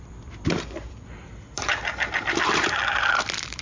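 A plastic end cap comes off a cardboard mailing tube with one sharp pop. From a little under two seconds in, the clear plastic bag wrapping the tube's contents crinkles and rustles steadily as it is pulled out.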